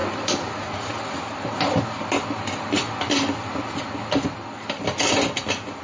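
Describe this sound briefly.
Clear plastic blender jar and its parts being handled and fitted together: scattered plastic clicks and knocks.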